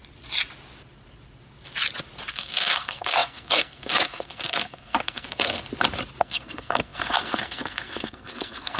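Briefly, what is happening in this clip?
Lincoln cents clinking against each other in irregular flurries as a paper coin roll is torn open, the pennies are poured out onto the table and handled one by one.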